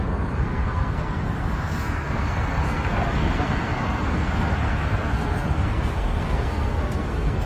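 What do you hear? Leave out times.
Steady urban road traffic noise, an even rumble of passing cars with no single vehicle standing out.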